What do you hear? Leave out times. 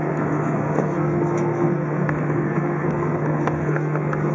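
Airbus A319 cabin noise while taxiing at low power: the engines' steady hum over a broad rush, with one low steady tone and a higher tone that comes and goes.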